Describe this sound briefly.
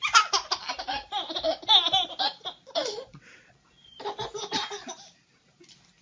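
A baby belly-laughing in three long bouts with short pauses between them.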